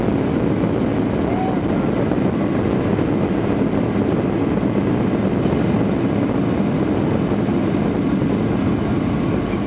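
Cabin noise of a Boeing 737-800 on its landing rollout: a loud, steady rumble of its CFM56 engines and runway roll, easing off near the end as the jet slows.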